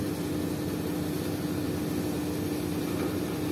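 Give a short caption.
Caterpillar 320D excavator's diesel engine running steadily with a constant hum.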